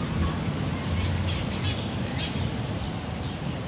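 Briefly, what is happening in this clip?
Steady high-pitched insect drone.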